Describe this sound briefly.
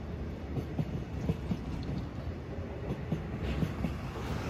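A long container freight train's wagons rolling past, a steady rumble of steel wheels on the rails.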